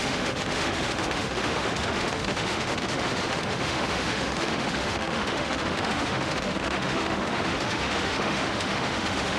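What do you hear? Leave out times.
Inboard V8 engine of a wooden runabout boat running steadily under way, with heavy wind buffeting the microphone.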